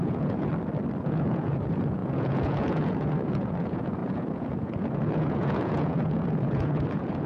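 Motorcycle engine running at a steady cruise with a constant low hum, under heavy wind buffeting the microphone.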